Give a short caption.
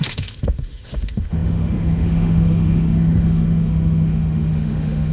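A dog's claws clicking on a boat deck as it walks, in quick irregular ticks over a faint steady hum. After a louder jumble, a steady low engine hum takes over, much louder, with faint bird chirps above it.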